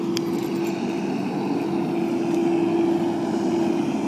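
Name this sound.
truck engine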